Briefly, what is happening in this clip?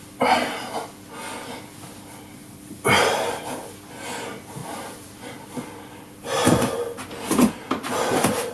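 A man breathing hard from exercise, in and out through nose and mouth.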